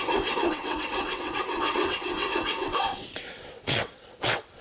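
A fine file scraping across the end grain of dovetail pins in steady strokes, easing a joint that has swelled too tight. The filing stops about three seconds in, followed by two short, loud sounds about half a second apart.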